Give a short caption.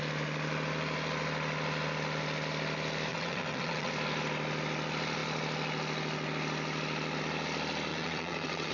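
John Deere 8100 tractor's six-cylinder diesel engine running steadily under load while it pushes grass silage on a clamp.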